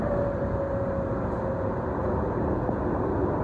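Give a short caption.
Steady running noise of a Tide light-rail car at speed, heard from inside the car: wheels on rail and the car's running gear. A faint whining tone comes and goes a few times.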